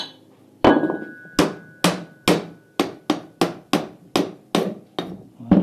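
A mallet striking the end of a multistage well pump's shaft about fifteen times, two to three blows a second and a little quicker toward the end, driving the shaft and its rusted bearings out of the housing. A faint metallic ring follows some of the blows.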